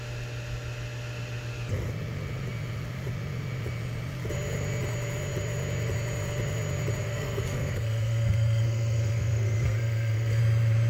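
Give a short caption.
Sculpfun S9 diode laser engraver at work: a steady hum from its module cooling fan and motion motors, changing abruptly in pitch and level several times.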